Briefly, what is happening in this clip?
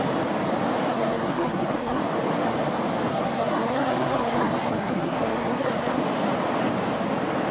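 Ocean surf washing steadily onto a sandy beach, a continuous rushing noise, with some wind on the microphone.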